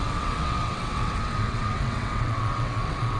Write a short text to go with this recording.
walking in Small alley, Air conditioning, sound, Traffic Sound, Very hot weather